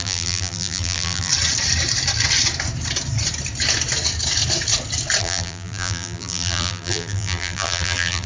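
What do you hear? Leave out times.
Aluminium foil crinkling and rustling as it is folded and pressed down over dishes in a frying pan, in irregular crunchy bursts. A steady low hum runs underneath.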